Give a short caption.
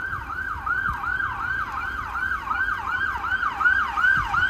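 Police escort car sirens.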